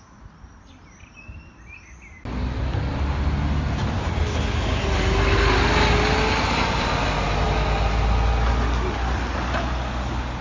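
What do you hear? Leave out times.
Small birds chirping in repeated short high calls over a quiet background.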